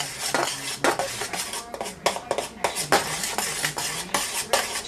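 Butter knife stirring a heating slurry of potassium nitrate, charcoal and sulfur in a stainless steel saucepan, the blade clinking and scraping against the pan's sides and bottom in an irregular run of clicks, several a second.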